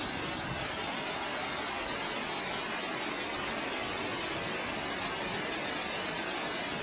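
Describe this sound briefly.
Water pouring over a dam's spillway and crashing onto rocks below: a steady rushing.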